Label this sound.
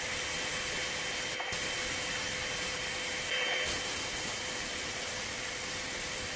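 air jet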